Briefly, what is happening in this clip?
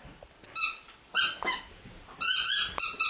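A Jämthund chewing on a squeaky toy, making about ten short, high squeaks in irregular bunches of one to three.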